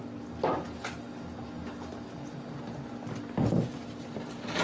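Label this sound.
pallet jack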